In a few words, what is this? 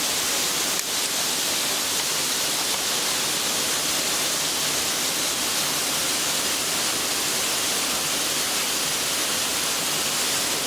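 waterfall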